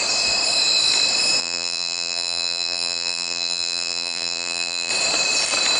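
Chorus of night insects: several steady, high, unbroken tones layered together. A few footsteps near the end.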